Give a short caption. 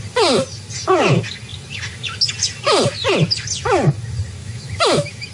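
Crocodile hatchlings calling as they break out of their eggs: a series of short chirps, each falling steeply in pitch, about ten in all, some in quick pairs.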